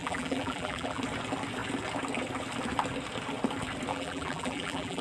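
Steady rush of running water, with a low steady hum beneath it.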